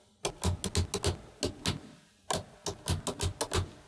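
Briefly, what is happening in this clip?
Small magnetic balls clicking and snapping together as they are set in place one by one: a quick, irregular run of sharp clicks.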